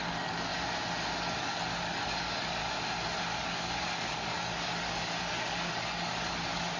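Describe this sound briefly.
John Deere CTS combine harvester running steadily while cutting and threshing winter barley: a continuous engine and machinery drone with steady hums.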